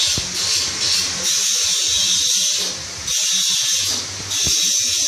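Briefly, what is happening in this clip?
Motorised pandan-leaf cutting machine running.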